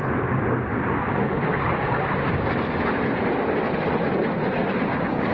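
Loud, steady rushing jet noise of a BAe Hawk's Adour turbofan engine as the jet flies a display pass.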